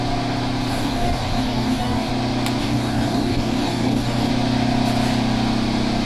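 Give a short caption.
Compressed-air blow gun hissing as it blows out a mower engine's air-filter housing.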